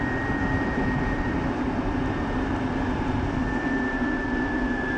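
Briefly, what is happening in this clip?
Electric motorcycle riding along a street at a steady pace: a high motor whine that drifts slightly in pitch as the speed changes, over a steady lower hum and a rumble of wind and road noise.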